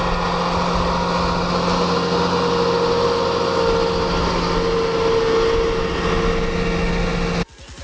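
A John Deere tractor's diesel engine running steadily under load as it pulls a seed drill across a field, with a steady droning tone. The sound cuts off suddenly near the end, giving way to a quieter, low pulsing sound.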